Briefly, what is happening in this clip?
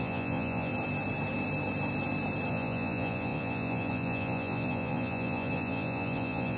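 Front-loading washing machine running steadily, a motor hum with a high whine over it.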